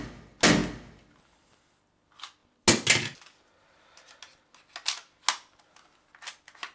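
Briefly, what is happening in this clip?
Pistol shots fired in a small bathroom, each ringing on briefly.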